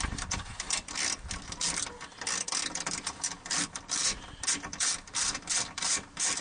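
10 mm socket ratchet wrench clicking in quick, uneven runs as it is swung back and forth to loosen a bolt.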